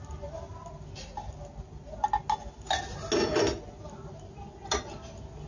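Steel saucepan and wooden spoon knocking and clinking against the gas hob and strainer: a few light clicks about two seconds in, then a louder clatter as the pan is set down on the burner grate, and one more sharp clink a little over a second later.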